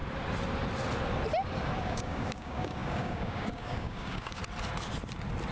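Wind rumbling on the microphone and handling bumps as the camera is carried quickly over grass, with a faint steady tone behind.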